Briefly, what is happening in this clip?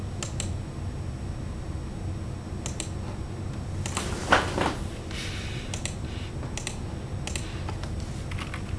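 Typing on a computer keyboard: a few scattered key presses.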